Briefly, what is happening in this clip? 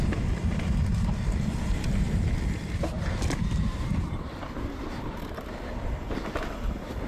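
Pole Voima mountain bike riding fast down dirt singletrack: tyres rolling and crunching over dirt and loose rock, with rattles and knocks from the bike and a low wind rumble on the helmet or chest camera's microphone. It eases off a little in a couple of quieter stretches.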